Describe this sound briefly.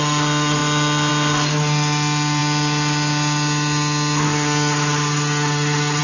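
CNC knife cutting machine running as it cuts multi-layer sofa fabric, with a steady buzzing hum.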